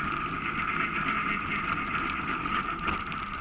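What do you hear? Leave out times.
ATV engine running steadily as the machine rides along a dirt trail, an unbroken drone with a constant mid-pitched hum over it.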